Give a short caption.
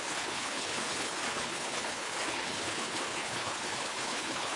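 Waterfall and stream water rushing in a steady, even roar.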